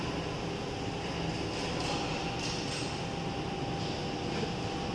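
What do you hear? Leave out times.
PUR laminating line for honeycomb doors running: a steady mechanical drone from its conveyor and roller drives, with thin steady whines above it.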